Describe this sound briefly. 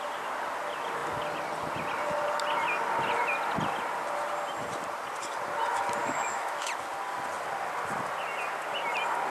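Hoofbeats of a pony cantering under a rider on sand arena footing.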